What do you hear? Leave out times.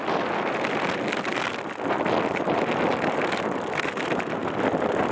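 Steady rush of wind over the microphone and tyre-on-road noise from a bicycle-mounted camera riding along a city street, with a few short knocks and rattles from bumps.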